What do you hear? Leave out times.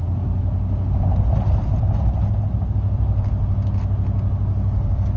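A car driving at a steady speed.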